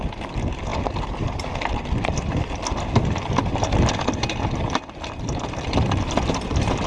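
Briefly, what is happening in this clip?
Mountain bike descending a rocky gravel trail.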